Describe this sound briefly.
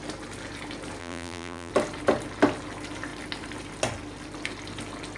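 Chicken curry simmering in a nonstick pan on a gas burner, a faint steady bubbling hiss.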